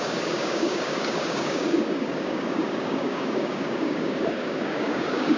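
Mountain stream running: a steady wash of flowing water.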